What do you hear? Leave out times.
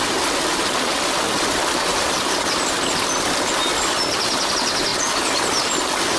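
Steady rushing water like a flowing stream, with a few faint high chirps now and then.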